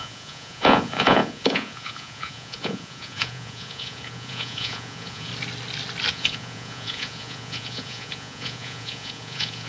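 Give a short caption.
Bare hands kneading raw minced meat for meatloaf on a plate: soft wet squelches and pats.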